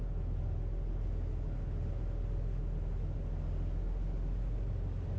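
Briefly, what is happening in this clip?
A large party boat's engines running steadily underway, a low, even drone with a rush of noise over it.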